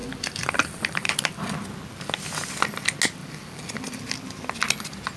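Whiskas foil cat-food pouch crinkling as it is squeezed and handled, with many short sharp crackles and clicks, the loudest a little past two and a half seconds in.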